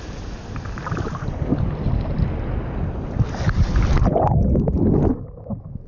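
Surf breaking and water washing over a waterproof action camera at the water's surface. About four seconds in a wave puts the camera underwater: the sound suddenly turns muffled, with bubbling. The hiss of the surf returns as it comes back up near the end.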